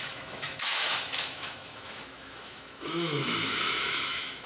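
Glossy magazine pages being flipped: two quick paper swishes, the second and louder about half a second in. Then a man's breathy, wordless hum for about a second and a half.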